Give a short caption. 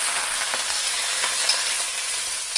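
Pak choi sizzling as it stir-fries in oil and a little water in a wok, with the last of the water boiling off.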